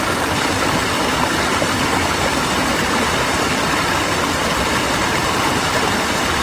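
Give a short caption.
Small creek cascades running: a steady, even rush of moving water with no breaks or changes.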